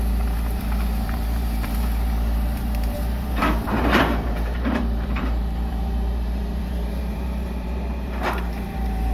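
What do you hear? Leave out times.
Hitachi EX120 long-arm excavator's diesel engine running steadily under load, with a steady high whine.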